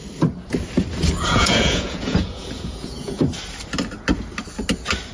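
Van seatbelt being pulled out of its retractor and fastened: a rustle of webbing and clothing, with a handful of short clicks and knocks from the buckle and fittings.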